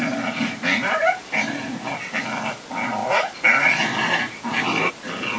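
Coyote calls played back through a device's speaker: a continuous run of overlapping calls that waver and glide in pitch, broken by many short pauses.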